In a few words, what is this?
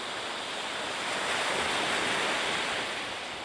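ocean waves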